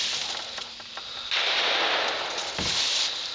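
Rustling and crunching in dry leaf litter and plastic rubbish as someone moves through it, with a sudden loud rustle about one and a half seconds in that fades away and a low thump about a second later.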